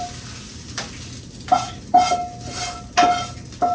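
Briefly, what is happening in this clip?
About seven light clinks of a utensil against cookware, each with a brief ringing tone, as cooked scrambled eggs are scraped out of a 10-inch Granitestone nonstick frying pan into a bowl.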